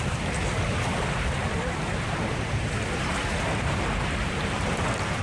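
Small waves washing in over the sandy shallows in a steady hiss, with wind rumbling on the microphone and a few faint splashes near the start.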